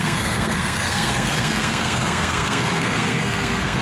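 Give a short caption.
Model passenger train running on its track: a steady rattle of wheels on rails over a low motor hum.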